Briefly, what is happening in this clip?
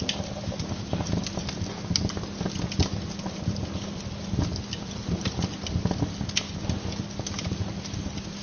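Typing on a laptop keyboard, soft irregular key clicks, over a faint steady hum and a bed of low, uneven knocking.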